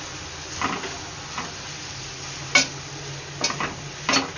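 Wooden spatula stirring and scraping shredded chicken in a non-stick frying pan, with short knocks of the spatula against the pan about once a second over a low sizzle.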